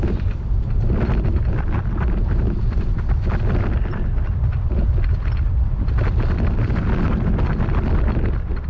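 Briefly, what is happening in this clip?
Wind buffeting the microphone: a constant heavy low rumble with irregular gusts of rushing noise over it.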